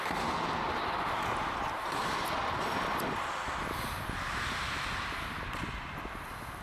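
Ice hockey play on the rink: a steady scraping haze of skates on the ice, broken by a few sharp knocks of stick, puck or boards, the loudest about two seconds in.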